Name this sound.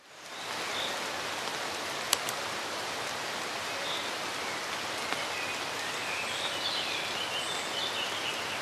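rain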